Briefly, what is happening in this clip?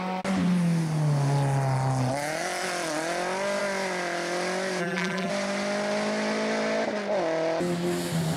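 Rally cars driven flat out one after another, each engine revving hard and climbing through the gears, with the pitch dropping sharply at every upshift.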